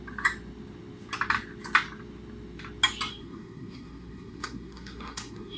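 Scattered small clicks and taps, eight or so spread unevenly, from plastic LED modules and their wiring being handled on a workbench, over a steady low hum.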